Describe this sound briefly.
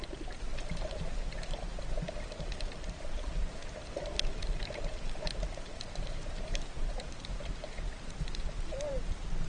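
Muffled underwater water noise from a camera just below the surface: a steady low rumble with wavering sloshing, and faint scattered clicks throughout.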